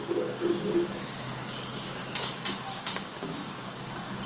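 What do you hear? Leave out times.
A few faint, sharp clicks of brushwork as dry weathering pigment is flicked onto a model with a stiff-bristled brush.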